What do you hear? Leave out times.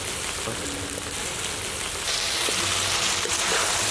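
Egg noodles sizzling in a hot metal wok as boiled noodles go in on top of frying egg and vegetables.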